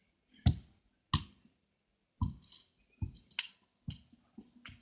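About ten sharp knocks and thumps close to the microphone, coming at uneven intervals.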